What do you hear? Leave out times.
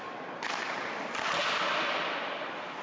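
Ice skate blades scraping and carving across rink ice in a string of sharp pushes and stops, each starting suddenly and trailing off in a hiss, with the echo of a large indoor rink.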